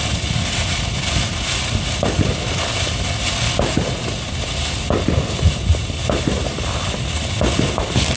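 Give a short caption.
Ground fountain fireworks spraying sparks with a steady hiss.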